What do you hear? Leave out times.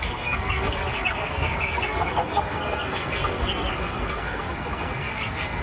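A flock of silkie chickens clucking and chirping continuously, with many short high calls, over a steady low background rumble.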